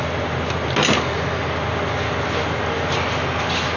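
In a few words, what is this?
hand tools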